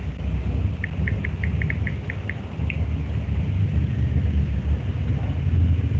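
Steady low rumble of background noise from an open call microphone, with a quick run of about ten short, high chirps between one and three seconds in.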